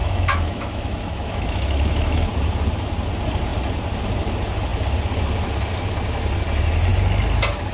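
A tractor engine running under load as it drags the stuck truck, whose seized rear brake keeps the wheel from turning. The low engine note swells and eases a few times. Two sharp knocks come, one near the start and one near the end.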